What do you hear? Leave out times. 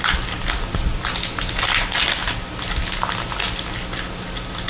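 Foil wrapper of a trading card pack crinkling in scattered, irregular crackles as it is peeled open and the cards are slid out.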